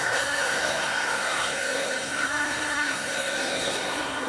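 Velocity 50 N2 nitro RC helicopter's Redline 56 two-stroke glow engine and rotor running in flight, a buzzing whine. Its pitch dips and rises several times as the helicopter manoeuvres.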